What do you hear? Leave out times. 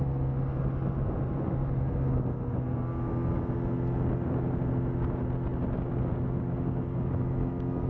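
Snowmobile engine running steadily under way, its note dipping and rising a little with the throttle.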